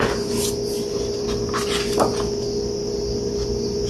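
A page of a large photo book being turned and laid flat: a short paper flap and rustle at the start, a softer paper touch about two seconds in, then quiet room tone with a faint steady hum.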